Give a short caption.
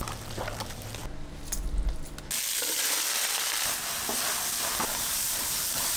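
Cut apple chunks tumbling from a steel bowl into a pot of water.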